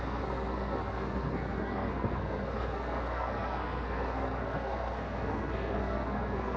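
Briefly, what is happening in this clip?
Steady low rumble of a ship's machinery with wind noise, under indistinct voices of people working on deck.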